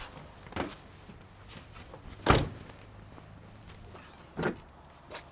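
Footsteps on pavement and a few knocks and clunks as a car's rear door is opened, the loudest a sharp clack just before two and a half seconds in.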